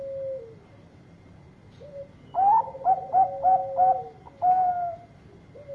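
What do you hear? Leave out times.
Zebra dove (perkutut) cooing: soft, purring, trilled coos.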